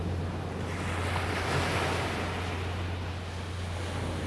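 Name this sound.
waves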